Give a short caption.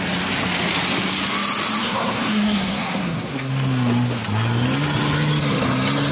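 Off-road Jeep engine under hard load on a steep loose-rock climb.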